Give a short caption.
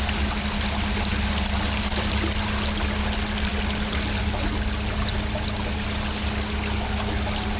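A small boat moving slowly along a river: a steady low drone with one constant tone under an even rush of water.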